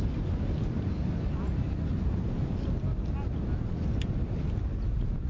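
Wind buffeting the microphone: a loud, steady low rumble, with a faint tick about three and a half seconds in.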